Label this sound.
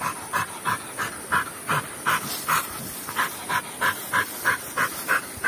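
dog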